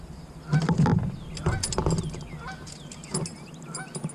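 Knocks and light clatter of fishing tackle being handled in a plastic kayak. The sharpest knocks come about a second in and again near the middle, and faint high chirping sounds in the background.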